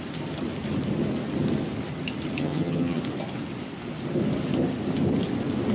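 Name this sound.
thunderstorm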